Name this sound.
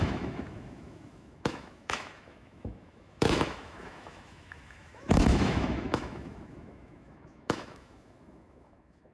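fireworks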